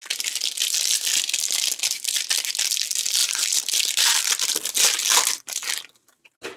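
Plastic wrapper of a hanger pack of Topps baseball cards being torn and crinkled off, stopping about five and a half seconds in; a brief rustle near the end.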